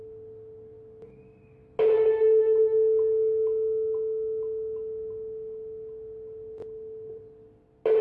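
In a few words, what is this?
tuning fork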